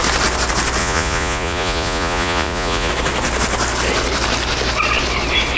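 Water bottle being shaken continuously, a rapid scratchy sloshing rattle, as part of a binaural 3D-audio recording.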